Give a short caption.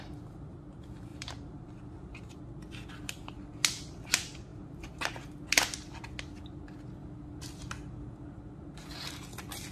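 Scattered clicks and taps of chemistry-kit items being handled on a table.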